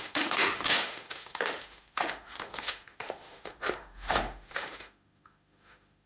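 Packaging and a plastic selfie stick being handled and unpacked: a quick run of short rustles, scrapes and clicks that stops about four and a half seconds in.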